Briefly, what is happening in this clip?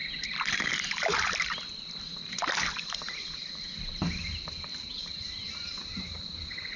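Water sloshing against a Hobie Mirage Lynx kayak's hull, with scattered knocks and clicks of gear on board and a steady high tone behind them.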